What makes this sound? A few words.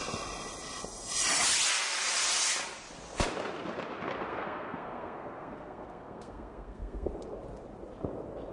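fireworks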